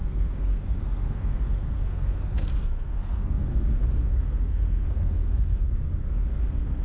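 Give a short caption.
Car driving along: a steady low engine and road rumble, with a few short clicks and knocks.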